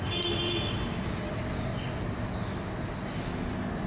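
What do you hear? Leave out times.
Steady road-traffic rumble, with a few short high-pitched calls scattered through it.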